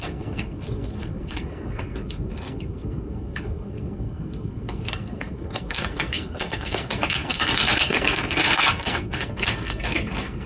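Sterile foil packaging being handled and peeled open by hand: light, scattered crinkles and clicks, growing busier in the second half.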